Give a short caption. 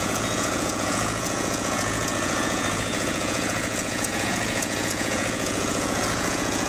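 A tractor-drawn square baler working through wheat stubble.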